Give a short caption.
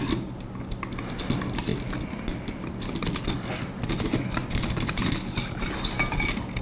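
Aluminium extrusion and metal brackets being handled and slid into place on a robot chassis frame: scattered light metallic clicks, taps and scrapes.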